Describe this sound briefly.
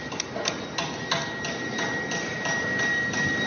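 Metal being struck again and again.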